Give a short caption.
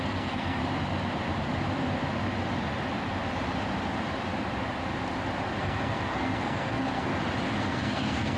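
Union Pacific diesel-hauled coal train approaching and passing.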